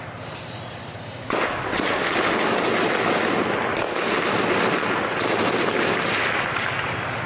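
Gunfire in street fighting: scattered single shots, then about a second and a half in a sudden dense crackle of firing that keeps on, with sharp separate shots standing out through it.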